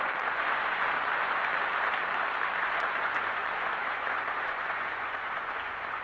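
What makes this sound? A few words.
crowd applause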